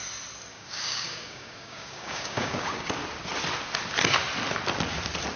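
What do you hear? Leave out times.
Jiu-jitsu grapplers scrambling on a mat: gi fabric rustling and bodies thumping and scuffing.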